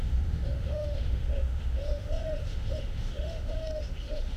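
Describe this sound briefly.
Birds in a garden.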